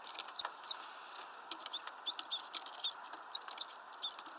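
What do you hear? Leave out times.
Great tits and blue tits pecking at a fat ball in a wire spiral feeder.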